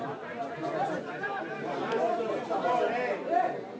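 Several people talking over one another, a steady chatter of overlapping voices.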